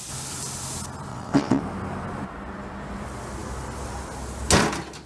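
Shrimp sizzling on the hot grates of a gas grill, with a couple of light clicks about one and a half seconds in and a single sharp knock near the end, after which the sound fades away.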